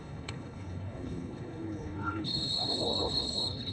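A referee's whistle blows one steady, high-pitched blast of just over a second, starting about two and a half seconds in, blowing the play dead. Voices from the sideline and spectators run underneath.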